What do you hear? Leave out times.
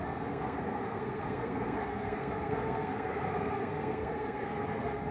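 Kelana Jaya Line LRT train, a linear-induction-motor metro, running along the elevated track: a steady, loud rumble with a couple of held tones in it.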